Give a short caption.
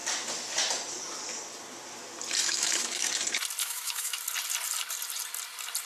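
Sugar water pouring from a saucepan through a silicone funnel into a plastic jug: a steady splashing trickle with small clinks and ticks.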